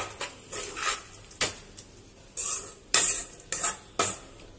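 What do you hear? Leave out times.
A spoon stirring and scraping thick tomato masala around a kadai.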